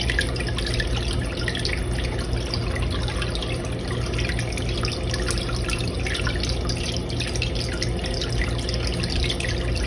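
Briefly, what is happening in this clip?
Water in an indoor turtle tank trickling and dripping steadily, with many small splashes and bubbles, over a low steady hum.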